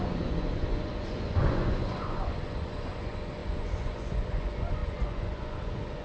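Low, steady rumble of a ghost-train dark-ride carriage in motion, with brief louder swells just after the start and about one and a half seconds in.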